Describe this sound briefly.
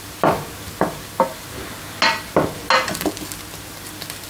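A wooden spoon stirring garlic cloves around a hot stainless steel pan with mustard seeds in a little oil.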